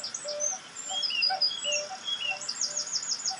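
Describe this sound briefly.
Forest birdsong: several songbirds chirping and trilling over one another in short, scattered phrases.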